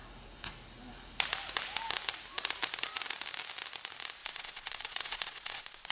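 Ground fountain firework crackling: a dense run of rapid sharp pops starts about a second in and stops abruptly about five and a half seconds in, with one lone pop just before the run.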